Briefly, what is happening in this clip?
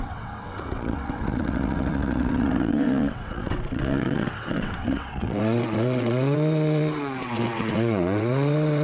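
Enduro dirt bike engine revving up and down while riding over dirt track, mixed with a heavy rumble.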